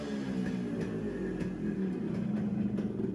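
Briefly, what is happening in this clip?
Yamaha RX100's two-stroke single-cylinder engine running through a modified silencer.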